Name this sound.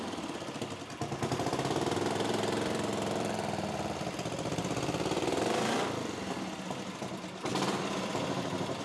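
motorcycle engine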